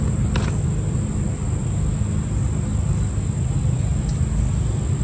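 Outdoor background: a steady high-pitched insect trill runs over a low rumble, with one faint click about half a second in.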